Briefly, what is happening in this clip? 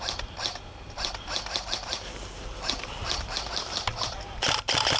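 Tokyo Marui SCAR-L Next Gen airsoft electric rifle firing. A string of single shots comes at uneven spacing.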